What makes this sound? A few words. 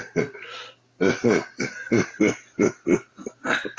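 laughter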